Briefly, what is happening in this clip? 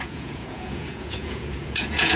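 Steel wrench clinking and knocking on the mounting nut of a truck's spring brake chamber as the nut is worked loose, in scattered metal clicks.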